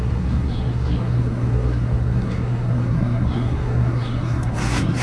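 Outdoor parking-lot ambience: a steady low mechanical hum, like an idling vehicle, with faint short high chirps every second or so and a brief rustle near the end.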